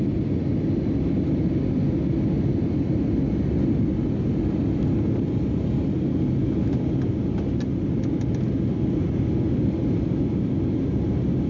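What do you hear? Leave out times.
Steady, loud low drone inside the passenger cabin of an Airbus A320neo during the climb after takeoff: engine and airflow noise.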